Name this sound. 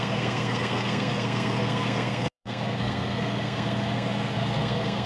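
exhaust fan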